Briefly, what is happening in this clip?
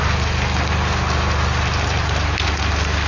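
A fully involved house fire burning: a few sharp crackles and pops of burning wood over a steady low rumble.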